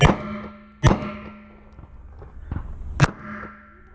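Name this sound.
pistol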